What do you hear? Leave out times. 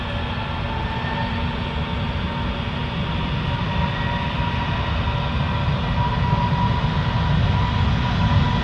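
Airbus A320neo-family airliner's jet engines at high power on its roll down a wet runway.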